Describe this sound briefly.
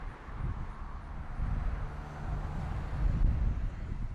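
Road traffic going by.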